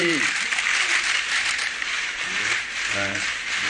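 Many press cameras' shutters clicking rapidly and continuously, with short shouted calls from photographers at the start and again after about three seconds.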